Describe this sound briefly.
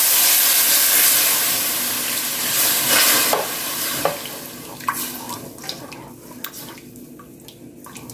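Oil and fried onion-spice masala sizzling in a hot pan with water just added.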